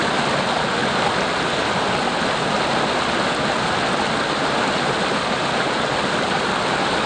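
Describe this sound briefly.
Small shallow stream running over rocks: a steady, unchanging rush and splash of water.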